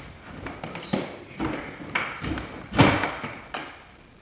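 Irregular thumps and taps of HDMI and RG6 coax cables knocking against the drywall and floor as they are pulled up through a wall box, about one knock every half second, the loudest about three seconds in.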